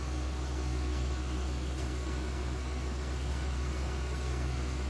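Motorhome engine idling steadily, a constant low hum.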